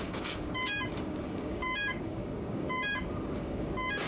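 Ferry gangway warning beeper sounding a short double chirp about once a second while the gangway is lowered onto the pier, over a low steady rumble, with sharp clicks near the start and near the end.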